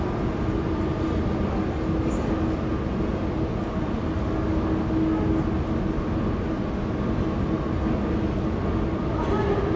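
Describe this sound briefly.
Steady city background noise: a low rumble with a constant droning hum and no sharp events.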